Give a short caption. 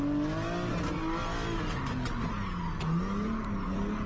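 Drift car's engine revving.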